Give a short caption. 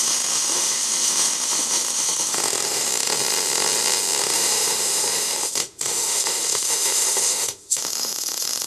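Wire-feed (MIG) welder arc crackling and hissing steadily while welding a turbo exhaust downpipe.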